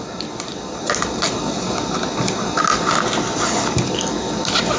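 Small cardboard medicine boxes being handled and set down on a tabletop: a few light taps and clicks, the sharpest about three seconds in.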